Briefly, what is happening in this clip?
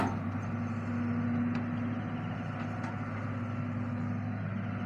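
Diesel engine of a Solar 130W wheeled excavator running steadily under load while it digs soil and swings its bucket. Sharp clanks from the bucket and boom come now and then.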